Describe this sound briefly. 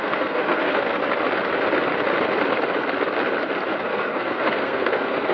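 E-flite T-28 Trojan RC model plane taxiing on rough asphalt, heard from under its fuselage.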